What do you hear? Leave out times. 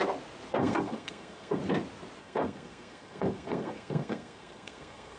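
Train wheels on the rails just out of sight.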